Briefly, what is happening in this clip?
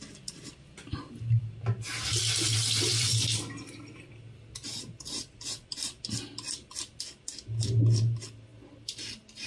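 Gillette Sensor 3 cartridge razor scraping through several days' stubble in many short strokes, one after another.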